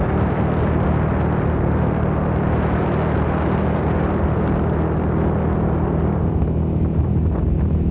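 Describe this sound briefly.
Motorcycle engine running steadily at road speed, a low hum under heavy rushing wind and road noise on the microphone.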